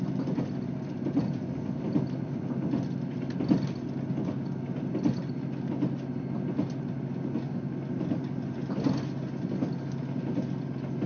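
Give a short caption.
Passenger train heard from inside the carriage: a steady low rumble of the running gear, with frequent irregular clicks and knocks from the wheels on the track.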